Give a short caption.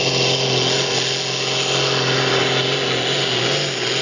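Farm tractor engine running hard, pulling a weight-transfer sled in a tractor pull.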